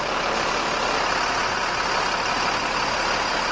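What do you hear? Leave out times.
Mercedes-Benz Damri coach's diesel engine idling close by, a loud steady running noise.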